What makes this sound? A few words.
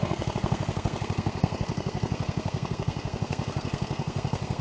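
tractor engine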